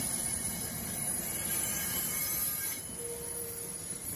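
NJ Transit passenger coaches rolling past on curved track, their wheels squealing against the rail with a steady high squeal over the rumble; the sound eases about two and a half seconds in as the train moves off.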